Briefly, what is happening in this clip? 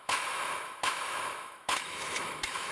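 Gunshots from a 12-gauge pump-action shotgun and other guns firing one after another in an indoor range, each shot ringing out in a long echo off the concrete.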